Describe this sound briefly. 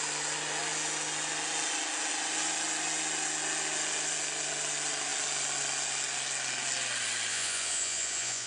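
Oliver tractor's diesel engine running flat out under load as it drags a tractor-pull weight-transfer sled, with a steady high whine over the engine note.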